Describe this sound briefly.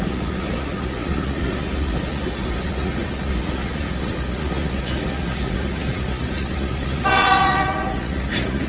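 Canadian National freight train rolling past, with a steady heavy rumble and wheels clicking over rail joints.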